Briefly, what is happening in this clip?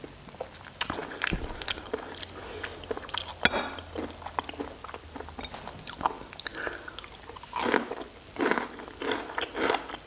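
Close-miked eating of raw shrimp with chili sauce: irregular biting and chewing with sharp wet mouth clicks throughout.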